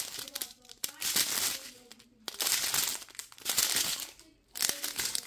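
Strips of sealed plastic packets of resin diamond-painting drills crinkling as they are handled and turned over, in about six short irregular bursts of rustling.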